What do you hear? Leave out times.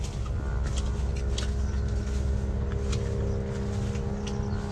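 Light clicks and taps of chopsticks on a bowl and on a banana leaf while eating.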